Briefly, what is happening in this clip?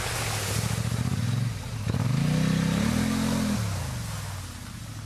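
Polaris Sportsman 850 XP quad's twin-cylinder engine revving as it ploughs through a mud bog.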